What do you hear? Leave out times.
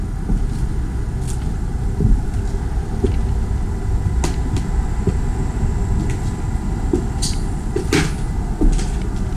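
Footsteps and debris crunching on fire-damaged floors and stairs over the low rumble of camera handling.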